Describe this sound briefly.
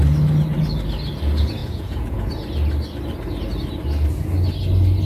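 Birds calling in the background.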